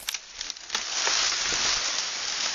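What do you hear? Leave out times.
Dry leaves, twigs and palm fronds rustling and crackling as someone pushes through dense undergrowth.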